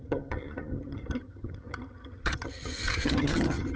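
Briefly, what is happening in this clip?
Clacks and bumps of a moving bicycle, carried into an action camera's waterproof case on the bike, over a low rumble. Small clicks run throughout, with a few heavier knocks.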